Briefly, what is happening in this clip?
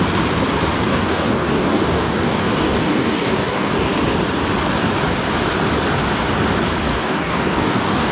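Steady rush of creek water pouring over a small rocky cascade.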